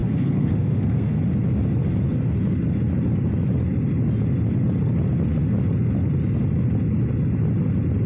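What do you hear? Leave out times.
Jet airliner's engines at takeoff power, heard from inside the cabin: a loud, steady, deep noise through the takeoff roll, liftoff and initial climb.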